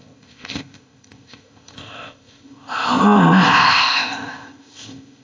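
A woman yawning once, about two and a half seconds in: a long breathy yawn with a voiced tone that slides down in pitch. A few faint short breaths or clicks come before and after it.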